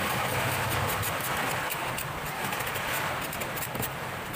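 Kitchen knife scraping and shaving the skin off a ginger root: a run of small, irregular scratchy clicks.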